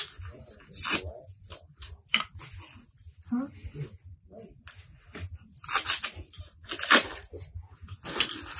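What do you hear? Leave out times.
Packaging rustling and crinkling in irregular bursts as flat-pack nightstand parts are unwrapped by hand.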